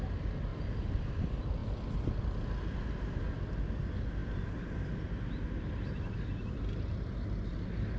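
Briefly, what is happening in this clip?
Wind rumbling steadily on the microphone.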